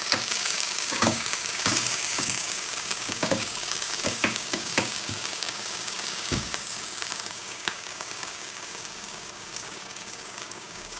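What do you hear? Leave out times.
Hot metal cube, heated to about 1000 degrees, sinking into the wax of a glass jar candle. The melting wax sizzles and crackles with scattered pops.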